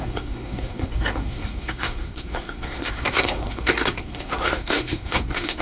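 A paper envelope being opened and handled by hand: crisp paper rustling and crackling that starts about three seconds in, after a quiet stretch.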